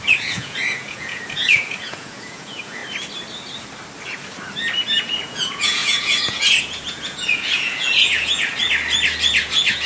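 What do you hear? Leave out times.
Small birds chirping and calling.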